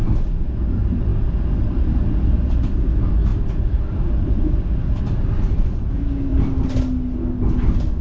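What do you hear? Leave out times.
TTC streetcar running on its rails, heard from inside the car: a steady low rumble from the wheels, with the traction motors whining up and down in pitch as it speeds up and slows, and a few sharp clacks along the way.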